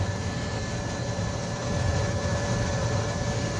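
Steady low background hiss and hum of a workshop, with a faint click near the end.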